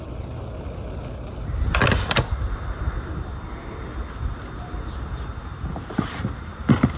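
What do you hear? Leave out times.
Scattered knocks and clicks of a knife and hands working bananas on a wooden table.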